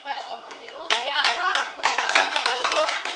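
A small group clapping in a room, starting about half a second in, with several voices talking and calling out over the applause.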